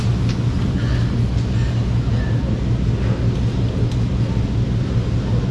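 Steady low hum of background noise in an airport check-in hall, with a few faint clicks.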